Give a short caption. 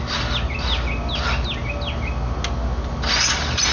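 Cordless drill driving screws into a wooden frame.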